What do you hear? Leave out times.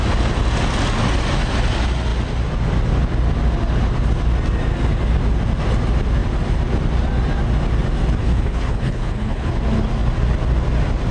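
Large diesel trucks running and idling, a steady low engine drone.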